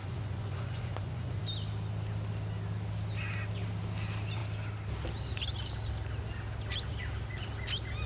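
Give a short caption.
Tropical forest ambience: a steady, high-pitched insect drone runs throughout.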